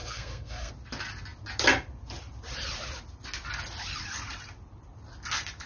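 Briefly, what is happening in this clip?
Clicks, clinks and rustling from handling the MIG welder's torch cable and fittings while the old welding wire is taken out, with several sharp metallic clicks among the quieter rustling.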